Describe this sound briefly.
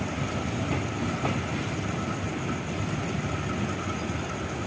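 Kutojaya Selatan economy passenger train pulling out, its carriages rolling past on the rails with a steady rumble and scattered wheel clicks.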